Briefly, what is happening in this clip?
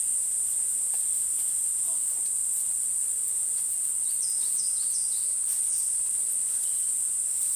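Steady high-pitched insect drone.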